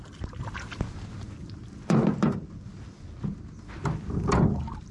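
A few sharp knocks and thumps on an aluminum jon boat: two in quick succession about two seconds in, and a louder one near the end.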